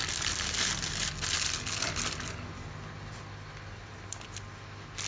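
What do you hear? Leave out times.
Thin clear plastic bag crinkling as it is pulled over a small seed pot and gathered shut by hand.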